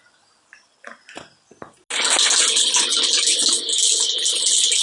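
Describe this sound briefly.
Bathtub mixer tap running, water pouring steadily into the tub.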